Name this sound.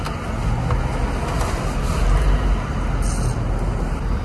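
vehicle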